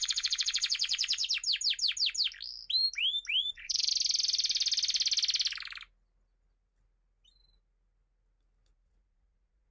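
Domestic canary singing: fast trills of repeated sweeping notes, a few slower rising-and-falling notes, then a long very fast buzzy trill that stops abruptly about five and a half seconds in. After that only a few faint, soft chirps.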